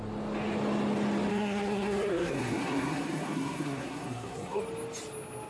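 Heavy truck engine running as it moves, one tone in it sinking slowly in pitch as the sound slowly fades, with a brief hiss about five seconds in.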